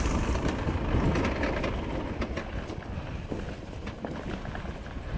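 Enduro motorcycle moving along a dirt forest trail, heard from the rider: a steady low rumble with scattered clicks and rattles from the bike going over the ground.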